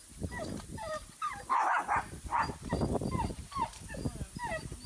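Dogs whining and yelping in excitement, short pitched cries over and over, with a couple of louder barks about two seconds in.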